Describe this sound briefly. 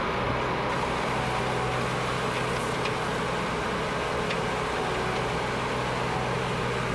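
John Deere 250 skid steer's diesel engine running steadily as the machine drives and works its loader bucket.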